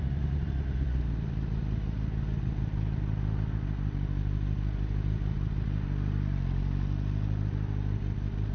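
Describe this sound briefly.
Suzuki GSX-S1000F's inline-four engine running steadily at low speed.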